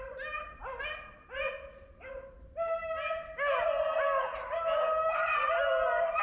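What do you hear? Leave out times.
A pack of beagles baying on a rabbit's trail.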